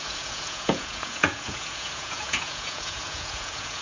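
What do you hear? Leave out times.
Garlic, onion and tomato paste sizzling steadily in hot oil in a pot while being sautéed.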